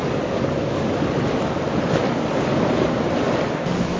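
Wind buffeting the microphone over rough surf and breaking waves, with the low hum of a powerboat's twin Mercury 350 outboards running hard through the chop.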